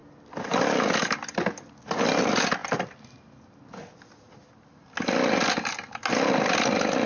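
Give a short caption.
Echo handheld leaf blower's two-stroke engine being pull-started: several rasping pulls of the recoil starter cord.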